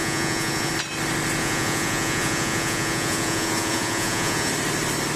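Steady, loud drone of running machinery in a ship's engine room, with a constant hum.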